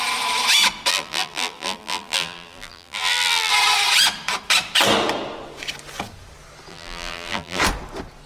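DeWalt cordless drill driving screws into a steel door strike plate. The motor whines in two runs of about a second each, and each run is followed by a quick string of sharp clicks. A single knock comes later.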